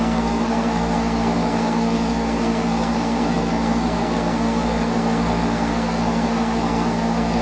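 Steady low hum with a faint hiss, unchanging throughout: the background noise floor of a voice-over recording between words.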